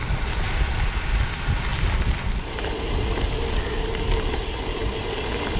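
Wind buffeting the microphone of a camera on a moving bicycle, with the bike's 32mm road tyres rolling over gravel.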